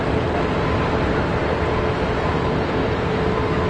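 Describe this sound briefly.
Jet engines of an American Airlines Boeing 737 landing and rolling out on the runway: a steady roar with a faint whine.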